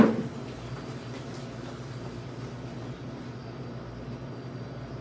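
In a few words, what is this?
thumps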